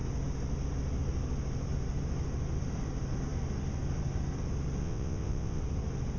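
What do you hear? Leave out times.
A helicopter's engine and rotor running steadily in flight, heard from inside the cabin: a loud, constant drone with a steady low hum that does not change.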